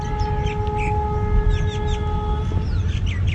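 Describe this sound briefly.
Birds chirping: a quick scatter of short chirps.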